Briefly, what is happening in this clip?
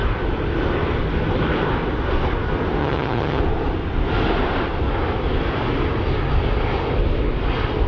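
Four-engined Boeing 747-400ER jet airliner on final approach with gear down. Its engines give a steady rumble and a high whine that slowly falls in pitch, with the jet's roar swelling as it draws nearer.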